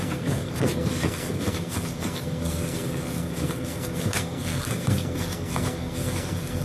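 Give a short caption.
Silicone spatula stirring moist grated zucchini in a glass bowl: faint soft scraping and squishing, with a few sharp taps of the spatula against the glass.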